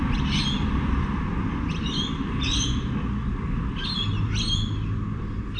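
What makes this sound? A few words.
bird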